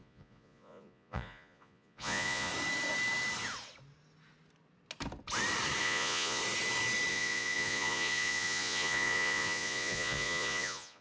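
Cordless stick vacuum switched on twice, first for about a second and a half, then for about five seconds, each time with a steady high whine that spins up at the start and winds down when it is switched off. A couple of short knocks come before each run.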